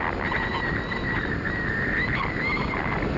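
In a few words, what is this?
wind noise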